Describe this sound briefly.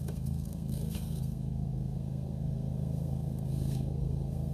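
An engine running steadily.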